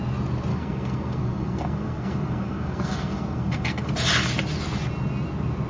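A paper page of an old sewing machine manual being turned, a short rustle about three and a half seconds in after a few light clicks. A steady low hum runs underneath throughout.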